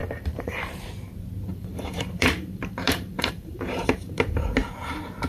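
Plastic Littlest Pet Shop figures and a pink plastic accessory being handled and set down on a wooden table: a run of light clicks and taps, the loudest a sharp knock about two seconds in.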